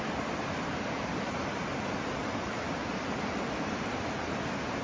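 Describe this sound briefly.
Mountain creek rushing down a small rocky cascade: a steady, even rush of falling and splashing water.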